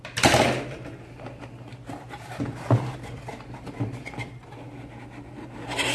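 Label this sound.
cardboard box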